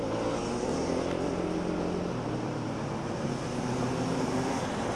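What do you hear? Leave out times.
Sport ATV engine revving on a dirt track, its pitch rising and falling with the throttle.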